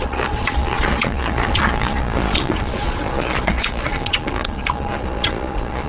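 Eating noises: irregular sharp clicks and smacks from chopsticks and mouth as yangnyeom fried chicken is eaten, over a low steady rumble and a faint steady tone.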